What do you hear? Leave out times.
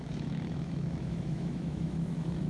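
A group of small motorcycles and scooters running as they ride along a dirt track, a steady engine drone that grows gradually louder as they approach.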